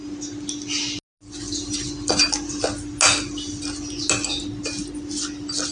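Metal spoon clinking against a small ceramic bowl while stirring a dry spice mix moistened with lemon juice: a few sharp clinks, loudest about three seconds in, over a faint steady hum.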